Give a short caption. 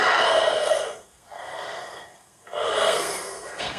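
A person breathing audibly while holding a yoga pose: about five separate breaths in and out, the first the loudest.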